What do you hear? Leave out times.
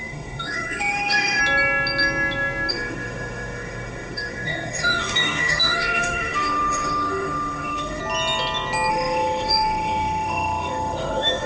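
A set of Zaphir chimes, each tuned to an eight-note scale, struck by their inner clappers as they swing.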